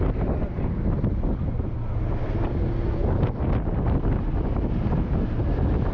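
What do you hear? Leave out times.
Steady wind noise buffeting the microphone of a moving vehicle, with the vehicle's running noise underneath.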